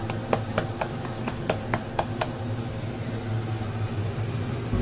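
Bare hands patting jowar (sorghum) roti dough flat on a floured wooden board: quick soft pats, about four a second, stopping about two and a half seconds in. A steady low hum runs underneath and grows louder near the end.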